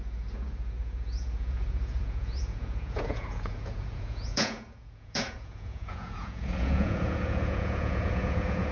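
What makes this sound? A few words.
excavator engine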